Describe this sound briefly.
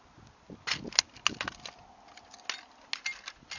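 A 1:18 scale model Ferrari cracking and crunching under sneaker soles as it is stomped and trampled.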